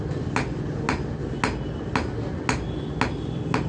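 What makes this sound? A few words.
hammer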